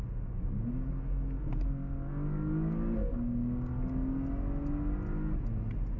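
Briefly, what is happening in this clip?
Porsche Panamera 4S's 2.9-litre twin-turbo V6 with sport exhaust, heard from inside the cabin under hard acceleration at motorway speed.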